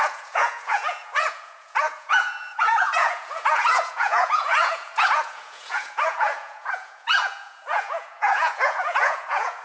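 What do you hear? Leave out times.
Laika hunting dogs barking rapidly and without letup up at a tree. This is the steady treeing bark that signals the dogs are holding a marten hidden in a tree hollow.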